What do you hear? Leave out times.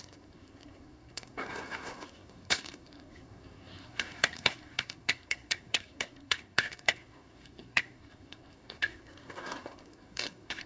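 Crinkling, rustling handling noise in several separate bursts.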